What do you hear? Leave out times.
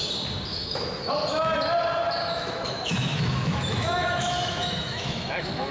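Indoor basketball game: a ball dribbling on a hardwood court, with short sharp impacts throughout and sneakers squeaking, amid voices from players and spectators in a large gym.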